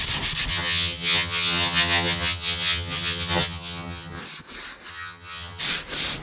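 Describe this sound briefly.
Close rubbing and scrubbing strokes by hand during car detailing.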